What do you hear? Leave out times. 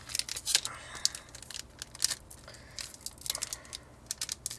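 Foil wrapper of a trading-card booster pack crinkling and being torn open: irregular crackling and rustling with several louder rips.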